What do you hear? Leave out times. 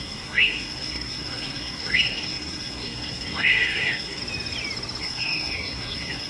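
Steady high-pitched insect drone with many birds chirping and whistling over it.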